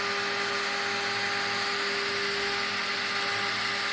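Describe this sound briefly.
CNC engraving machine's spindle running with a fine engraving bit cutting into a wood board.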